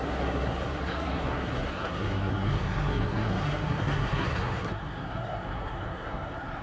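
Heavy machinery engine running under steady load, with its drone shifting abruptly a few times.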